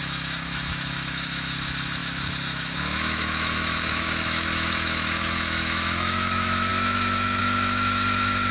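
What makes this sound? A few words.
sprayer engine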